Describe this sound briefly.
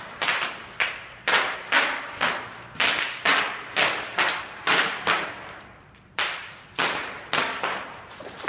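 Sheets of bubble wrap popping under a person's weight.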